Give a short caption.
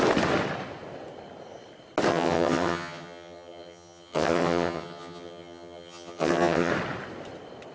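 Wolff 'Fire Surfer' 21-shot firework cake firing.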